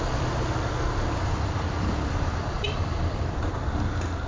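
Yamaha Fazer 250's single-cylinder engine running steadily at low revs under way in traffic, with road and wind noise. A short sharp click about three seconds in.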